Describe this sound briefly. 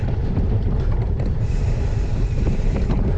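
Gravel bike descending a loose dirt-and-gravel trail: Maxxis 40 mm tyres rumbling over the surface, with wind buffeting the handlebar-mounted microphone and scattered knocks and rattles from the bike over bumps.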